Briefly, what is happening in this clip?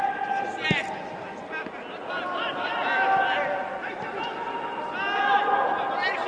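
Players and coaches shouting to each other across a football pitch in an empty stadium, with thuds of the ball being kicked.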